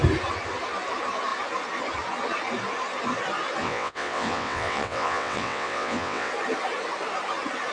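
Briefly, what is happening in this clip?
Steady hiss and background noise from an open microphone on a video call.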